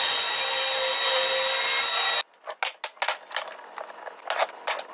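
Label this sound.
table saw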